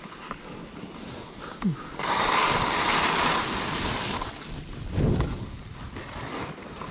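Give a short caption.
Skis running through deep powder snow with wind noise on the camera microphone.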